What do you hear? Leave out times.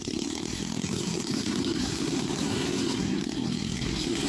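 Two racing mini bikes with 212 cc single-cylinder four-stroke engines (a stage 4 Predator 212 and a Tillotson 212R) run at full throttle. Their pitch rises and falls as the riders open up on the straights and back off for corners and jumps.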